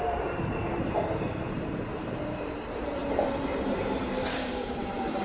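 TCDD E-64000 Marmaray electric commuter train pulling into the platform and slowing, its motors whining in several steady tones that slowly fall in pitch as it brakes, over a running rumble. A short hiss is heard about four seconds in.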